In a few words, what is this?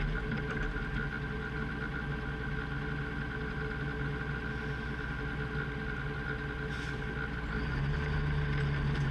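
truck engine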